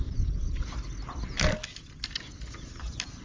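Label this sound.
speargun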